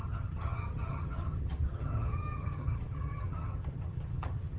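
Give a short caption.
Chickens clucking in short repeated calls over a steady low hum, with a few sharp clicks as wires are fitted into a solar charge controller's terminals.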